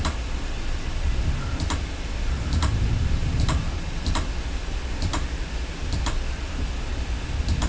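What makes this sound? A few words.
computer mouse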